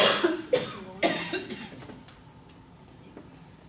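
A woman coughing three times in quick succession into her hand, the first cough the loudest, close to a clip-on microphone.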